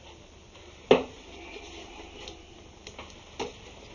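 A few light, sharp clicks and knocks of wood as a woven basket with a wooden lid on wooden hinges is handled, over a steady background hiss.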